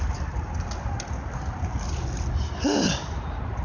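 Steady low outdoor rumble on a phone microphone, with a short voice sound falling in pitch about three seconds in.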